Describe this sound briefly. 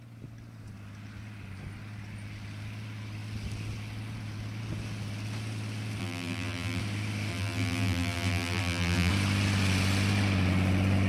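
Bombardier C8 tracked snowmobile's engine running steadily under the load of a log sled in tow.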